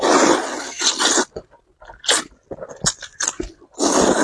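A person slurping noodles: a long, noisy slurp in the first second and a half, short slurps and mouth sounds in between, and another long slurp near the end.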